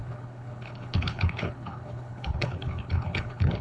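Computer keyboard being typed on: short key clicks in quick irregular runs, with one louder keystroke near the end.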